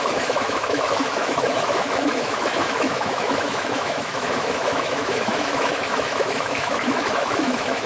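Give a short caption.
Stream water running steadily over rocks, with occasional splashing as hands grope through the shallows.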